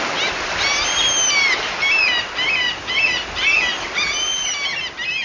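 Birds chirping in quick repeated calls, starting about half a second in, over a steady wash of sea surf.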